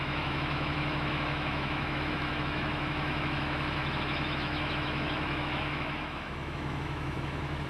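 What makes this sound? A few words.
engine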